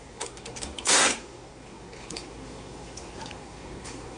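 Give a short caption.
Bostitch pneumatic staple gun firing staples into wooden bee frame joints: six sharp shots at uneven intervals.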